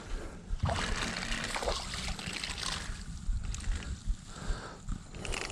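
A small hooked tigerfish splashing at the surface of the water in several short bursts as it is reeled in to the bank.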